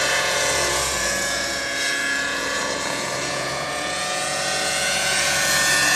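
Radio-controlled Hirobo SDX helicopter flying 3D aerobatics, its rotor whine running steadily and gliding up and down in pitch as it manoeuvres. It grows louder near the end.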